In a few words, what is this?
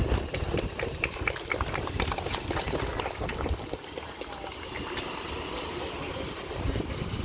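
applause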